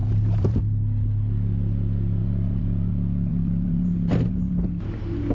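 Car engine idling with a steady low hum, broken by a few short knocks and clicks.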